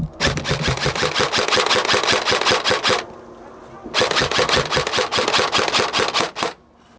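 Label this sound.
airsoft gun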